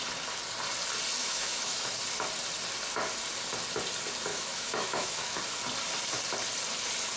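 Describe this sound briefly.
Chicken and tomatoes sizzling steadily in a nonstick karahi, stirred with a spatula that scrapes and clicks against the pan now and then.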